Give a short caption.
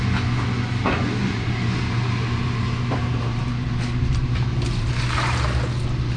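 Kitchen work sounds: scattered clinks and knocks of a rice paddle and a plastic bowl against steel rice cookers and pans over a steady low hum.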